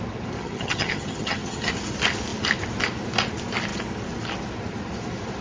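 Whole red snapper being seasoned with salt and pepper: about a dozen short, irregular crunchy clicks over three and a half seconds, starting about half a second in.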